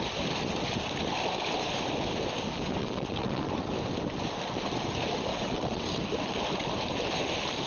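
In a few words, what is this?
sea waves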